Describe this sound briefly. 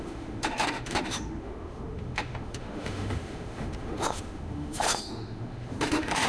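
Metal knives clinking and tapping against a silver tray, with a few glasses: a dozen or so sharp clinks with a short ring, spaced irregularly.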